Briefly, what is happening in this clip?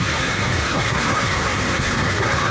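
Strong wind buffeting the microphone over heavy storm surf.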